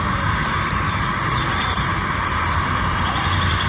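Computer keyboard keys clicking as a short line is typed, a run of about a dozen quick clicks in the first two and a half seconds, over a steady background rumble and hiss.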